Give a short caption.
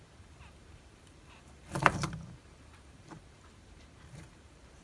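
Rough-scaled plated lizard shaking and shifting a Djungarian hamster held in its jaws on bark chips.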